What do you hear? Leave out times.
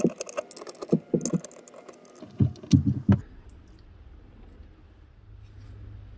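Clicks, taps and knocks of hands handling the ZX Spectrum Next's circuit board and plastic case during reassembly.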